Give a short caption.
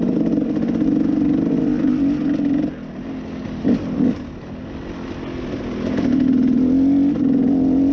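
Dirt bike engine under way on a rough trail, revving up and easing off with the throttle, briefly backing off several times, with the bike rattling over the ground.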